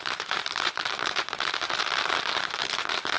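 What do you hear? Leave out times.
Multi-colour peacock ground fountain firework spraying sparks, with a dense, continuous crackle.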